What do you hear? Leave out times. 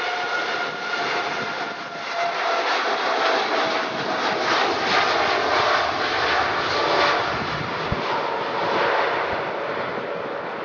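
Jet airliner passing by.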